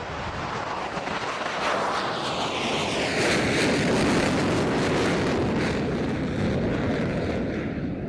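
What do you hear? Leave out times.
F-14B Tomcat's twin General Electric F110 turbofans at full power with afterburner as the jet lifts off from a touch-and-go and climbs past.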